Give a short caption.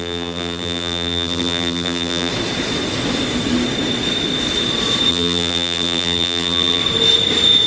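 Canadian National double-stack container train rolling through the cloverleaf curve: its wheels squeal with a steady high whine, and a lower squeal comes and goes, over the rumble of the passing cars.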